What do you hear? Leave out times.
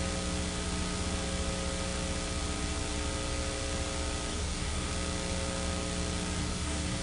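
Low, steady electrical mains hum with hiss: the noise floor of a silent film's soundtrack.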